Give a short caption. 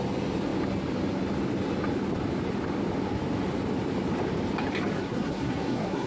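Tracked excavator's diesel engine running steadily at work, with occasional sharp knocks and clanks.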